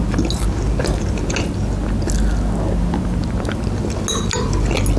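Close-miked chewing of a bite of flaky baked puff pastry, with small wet mouth clicks and two sharper clicks near the end.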